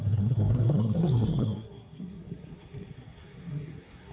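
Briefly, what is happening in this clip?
Thunder rumbling in long rolls over steady rain.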